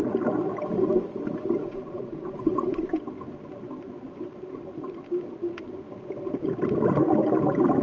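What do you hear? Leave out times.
Scuba diver breathing underwater through a regulator.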